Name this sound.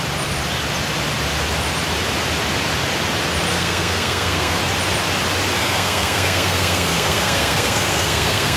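ambient noise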